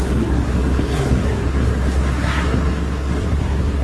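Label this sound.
van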